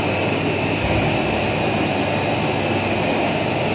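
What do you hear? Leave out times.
XHD 1500 mm cast stretch film machine running at production speed: a steady machine whir and hiss with a constant high whine.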